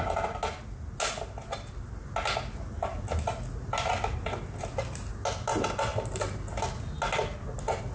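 Irregular small metallic clicks and ticks as a Leatherman Tread–style multitool bracelet's Phillips screwdriver link turns a small screw out of a box, the bracelet's metal links clinking with each twist.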